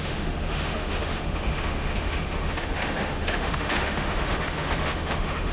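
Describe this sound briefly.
Passenger train running on the track, heard from on board the coach.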